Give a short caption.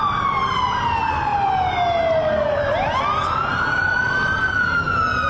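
Emergency vehicle siren wailing.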